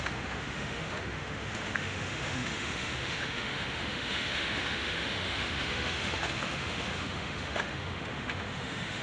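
Steady rushing wind noise outdoors, swelling a little about halfway, with scattered faint clicks of footsteps on gravel.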